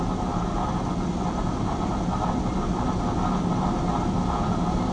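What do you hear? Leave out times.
A steady, low rumbling drone with no rhythm or breaks, an ambient soundscape played through the theatre's speakers.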